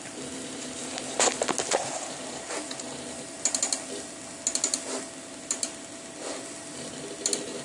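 Scattered short clicks of computer input, single and in quick groups, as a browser is being opened, over a faint steady hum.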